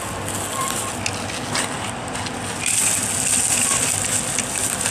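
Packaging being handled: a few small clicks and taps, then louder rustling and crinkling from about three seconds in.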